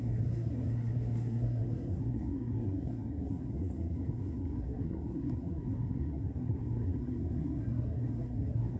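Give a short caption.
A steady low mechanical hum holding a constant pitch, the background noise of the room.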